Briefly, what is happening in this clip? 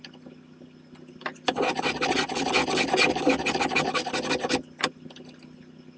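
A spokeshave and a file worked by hand along a walnut rifle stock.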